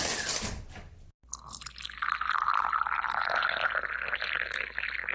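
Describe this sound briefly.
Coffee pouring in a thin stream into a ceramic mug.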